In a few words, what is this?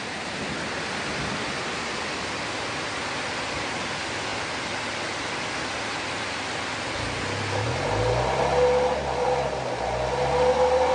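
exhaust whistle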